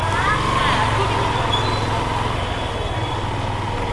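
Motorcycle engine running steadily while riding on a wet road, a low rumble, with a few faint voices in the first second.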